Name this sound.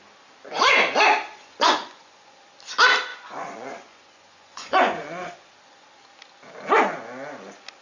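dog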